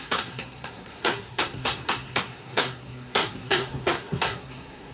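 A rapid series of sharp hammer strikes, about three a second, knocking the oil pump out of a Volkswagen Type 4 engine case. The strikes stop about four and a half seconds in.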